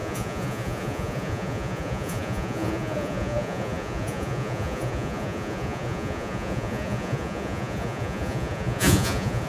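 Steady rumble and hum inside an R211S subway car on the Staten Island Railway, with a brief loud clatter about eight and a half seconds in.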